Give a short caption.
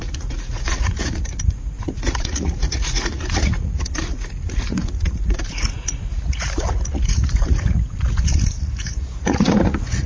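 Knocks, rattles and scrapes as a gaffed mahi-mahi is handled on a plastic fishing kayak, over a steady rumble of wind on the microphone.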